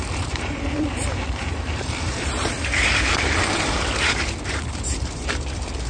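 Child's bicycle rolling along a dirt road: a steady noise of tyres on the gravelly surface over a low rumble, with scattered small clicks and knocks.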